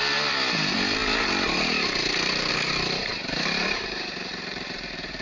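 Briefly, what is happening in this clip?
Enduro dirt bike engine running under throttle, its pitch rising and falling as the throttle is worked.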